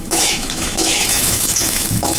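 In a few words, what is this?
frying pan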